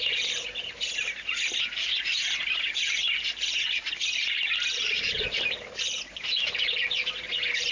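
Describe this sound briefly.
Budgerigars chattering: a dense, continuous stream of quick, high chirps that runs without a break.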